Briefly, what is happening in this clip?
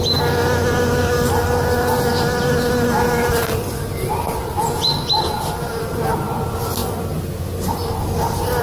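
A flying insect buzzing close by.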